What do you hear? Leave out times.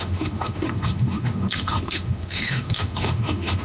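A hand squishing rice and dal together on a steel plate, wet and sticky.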